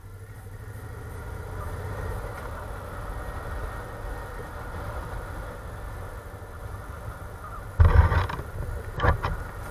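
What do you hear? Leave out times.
Motorcycle engine running at low road speed with wind rumbling on the microphone.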